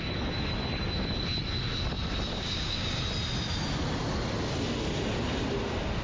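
Landing airliner passing low overhead on final approach, its engines making a loud, steady rush with a high whine that fades out about three and a half seconds in.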